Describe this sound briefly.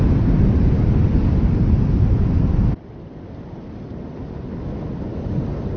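Ocean surf and wind making a loud, steady low rumble.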